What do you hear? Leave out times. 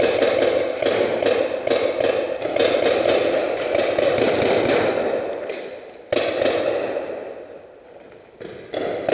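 Rapid paintball marker fire.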